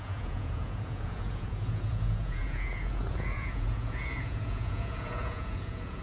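A crow cawing three times in quick succession near the middle, over a steady low rumble.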